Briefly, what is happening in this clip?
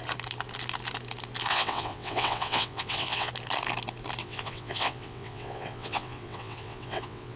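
Foil wrapper of a baseball card pack crinkling and tearing as it is pulled open by hand.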